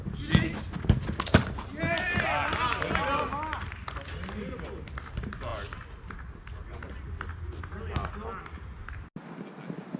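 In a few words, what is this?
football match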